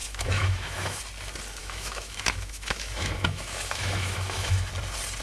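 Soft powdery chalk blocks being crushed and crumbled by hand, giving irregular crunches and crackles, with a few sharper snaps around the middle. Low, muffled thumps come and go underneath.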